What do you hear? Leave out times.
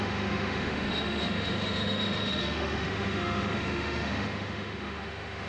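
Steady low drone of a diesel passenger train standing at the platform, its engines idling.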